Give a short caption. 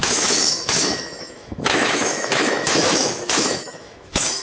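Semi-automatic pistol shots fired in quick strings separated by short pauses.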